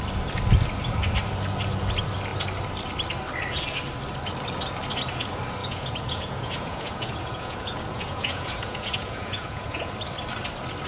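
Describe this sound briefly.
Whitetail deer wading and feeding in shallow marsh water: faint splashing and dripping throughout.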